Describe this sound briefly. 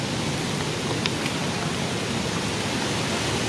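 Steady outdoor background hiss with no distinct source.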